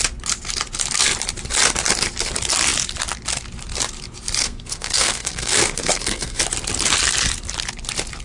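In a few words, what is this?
card pack wrapper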